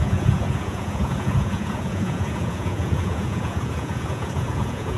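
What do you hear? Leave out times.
Motor vehicles passing close by one after another.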